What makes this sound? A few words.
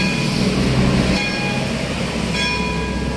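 church bell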